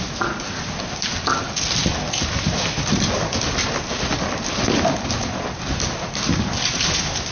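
Hoofbeats of a Hanoverian mare cantering, her hooves thudding over and over on dirt arena footing.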